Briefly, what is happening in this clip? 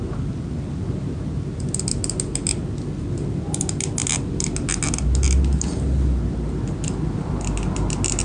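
Plastic joints and panels of a Takara Tomy Masterpiece MP-39 Sunstreaker Transformers figure clicking as it is transformed by hand.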